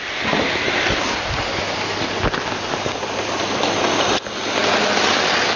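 Model train running on its track close to the microphone, the wheels and motor making a steady, noisy rattling hiss.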